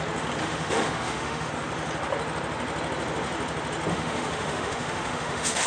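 An engine running steadily at constant speed, with a low, evenly pulsing rumble. A single sharp knock comes about half a second in, and a burst of hissing and crackling starts near the end.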